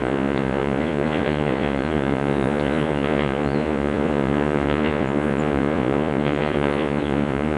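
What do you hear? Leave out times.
Intermodal freight train of double-stack container cars rolling steadily across a steel deck-truss bridge, a continuous rumble and rattle of wheels and cars.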